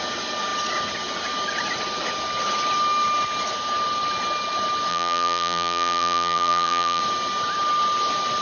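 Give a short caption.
CNC router spindle running steadily while its bit engraves lines into an MDF sheet: a constant high-pitched whine over a steady hiss.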